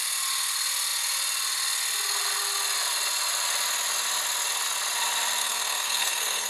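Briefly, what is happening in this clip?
Bowl gouge cutting a red oak bowl blank spinning on a wood lathe: a steady hissing shear of shavings peeling off, in long passes broken by three short pauses where the tool comes off the wood.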